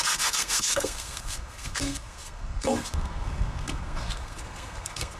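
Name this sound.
hand saw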